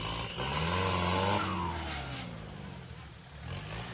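4x4 SUV engine revving hard as it climbs a steep muddy slope. The pitch rises to a peak about one and a half seconds in, falls away as the vehicle pulls up and over, then rises again briefly near the end.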